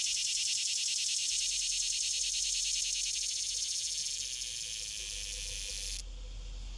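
A cicada calling: a loud, rapidly pulsing high buzz that cuts off suddenly about five and a half seconds in, leaving a fainter high buzz behind.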